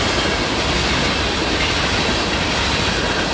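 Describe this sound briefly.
Freight train cars rolling past, a steady rumble of wheels on rail.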